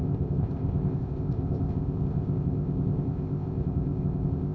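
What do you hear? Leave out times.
Steady in-flight cabin noise of an Airbus A350-900 during descent: a deep, even rumble of engines and airflow with a few steady hums over it.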